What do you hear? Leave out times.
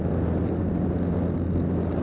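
Onboard sound of a Trojan T-28 RC plane's electric motor and propeller running under power, a high whine that steps slightly down in pitch.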